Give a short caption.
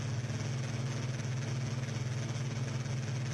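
Yuneec Typhoon Q500 4K quadcopter's electric motors and propellers running in flight, a loud steady hum picked up by its own onboard camera.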